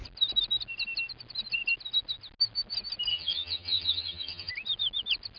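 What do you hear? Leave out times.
Small birds chirping.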